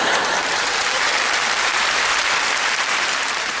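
Large audience applauding, a steady, dense clapping.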